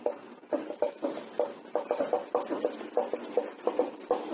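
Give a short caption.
Marker pen writing on a whiteboard: an uneven, quick run of short strokes and taps as letters and symbols are drawn.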